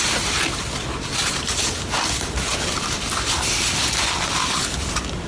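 White packing paper rustling and crinkling in short scrunches as it is unwrapped by hand from a teapot lid, stopping about five seconds in.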